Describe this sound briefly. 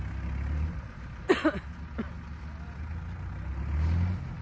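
Diesel engine of a Kubota DC-70 combine harvester running steadily with a low drone while the machine is bogged in mud.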